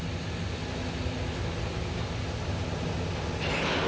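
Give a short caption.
Steady low engine drone, with three short rushes of noise.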